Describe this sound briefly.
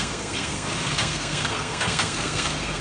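Automatic vertical form-fill-seal snack packing machine running.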